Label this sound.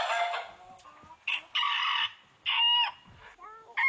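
rooster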